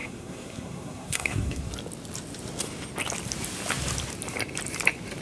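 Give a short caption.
Close-miked eating: crisp bites and chewing of breaded, deep-fried cheese tonkatsu, many crunches in a row.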